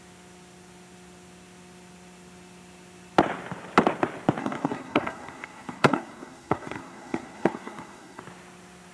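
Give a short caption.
Rifle fire from several M16 rifles on a firing range.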